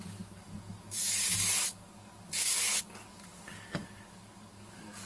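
Two bursts of steam hissing from a clothes iron held on a wet paper towel, about a second in and again a second later, as heat and moisture swell a dent out of a foam-core composite tail surface. A light click follows near the end.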